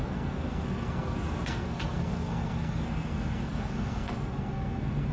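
Motorcycle engine running steadily under a rush of noise, with four short sharp clicks.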